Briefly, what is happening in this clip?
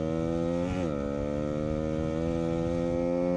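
Suzuki Raider 150's single-cylinder four-stroke engine, breathing through a Koso EVO 30mm flat-slide carburettor, pulling hard under acceleration, its pitch climbing steadily.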